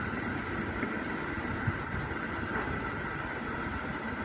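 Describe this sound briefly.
An electric multiple unit creeping through a drive-through carriage wash, with a steady mechanical hum and a steady high whine from the train and wash plant, over a low rumble of wind on the microphone.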